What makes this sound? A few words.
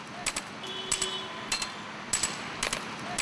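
hammer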